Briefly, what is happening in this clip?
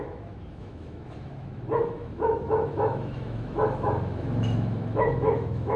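A dog barking repeatedly in short runs of barks.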